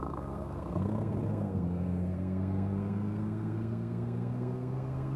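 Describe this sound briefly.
Kawasaki ZX-25R motorcycle's inline-four engine idling.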